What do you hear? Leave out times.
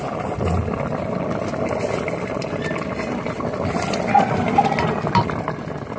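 Beef stew bubbling in an open metal pot while a wooden spatula stirs it, a steady wet crackle.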